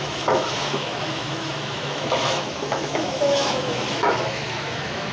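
A wooden spatula stirring and tossing spaghetti in a large metal pot, with scraping and a few knocks against the pot, the loudest about four seconds in, over a steady hiss from the hot pan.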